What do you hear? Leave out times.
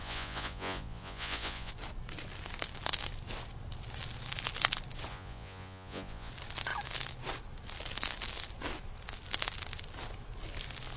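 Hands kneading, squeezing and pressing a thick, textured slime, giving a dense run of crackles and small pops as air pockets burst.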